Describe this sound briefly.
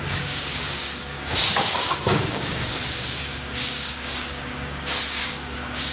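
Paper baking-mold forming machine running.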